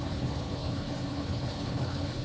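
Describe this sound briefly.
Steady machine hum: a low rumble with a constant drone and hiss, like a fan running, unchanging throughout.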